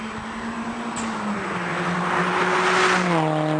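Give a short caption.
Modified turbocharged Toyota Glanza with aftermarket exhaust driving past at speed.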